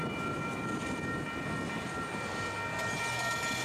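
Freight train cars rolling over the rails, the steady rumble of the tail end of an intermodal train, with steady high ringing tones held over it.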